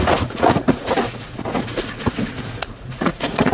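Light, irregular clicks and taps of a heat-pump tumble dryer's parts being handled and taken off during disassembly, about a dozen small knocks spread unevenly.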